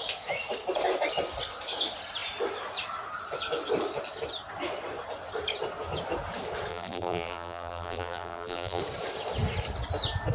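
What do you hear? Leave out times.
Many small birds chirping and tweeting, short high calls scattered all through, fairly faint.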